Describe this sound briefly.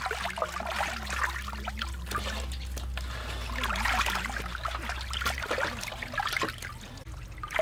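Water splashing and sloshing in a metal basin as hands scrub and turn raw chicken pieces, with irregular splashes and drips.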